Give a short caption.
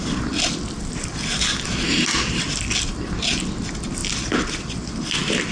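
Close-up eating sounds: biting and chewing crispy fried chicken wings, with small crunches, crackles and clicks scattered throughout.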